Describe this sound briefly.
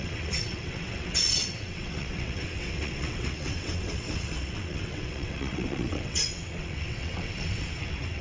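A CSX freight train of open hopper cars rolling past with a steady low rumble of wheels on rail. Several short, high wheel squeals cut through.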